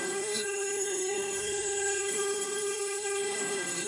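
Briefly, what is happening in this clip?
CNC router spindle running at 24,000 RPM while a tiny end mill engraves wood, heard as a steady whining hum.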